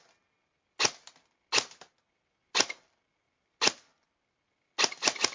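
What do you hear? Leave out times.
Ares Amoeba airsoft electric gun, fitted with a 3D-printed air nozzle, firing BBs into a chronograph.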